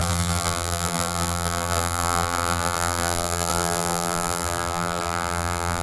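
SUV driving through shallow floodwater on a road: a low engine hum with a steady hiss of water spraying from the tyres, fading as the vehicle pulls away.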